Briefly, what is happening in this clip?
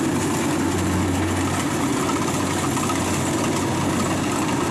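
Kubota DC-70 combine harvester running steadily while it cuts and threshes rice: a constant low engine drone that swells and dips, with a wash of machinery noise above it.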